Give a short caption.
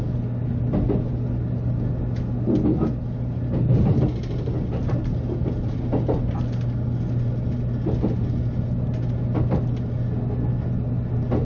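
Running noise of a JR Kyushu 783 series electric limited-express train heard from on board: a steady low hum with irregular clacks and knocks from the wheels on the track.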